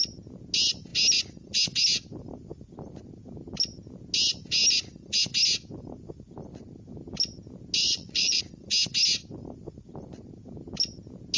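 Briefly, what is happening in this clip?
Male black francolin giving its harsh territorial call.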